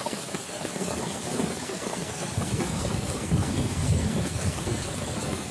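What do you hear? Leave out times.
Steady rain falling on leaves and waterlogged ground, with three low rolls of thunder.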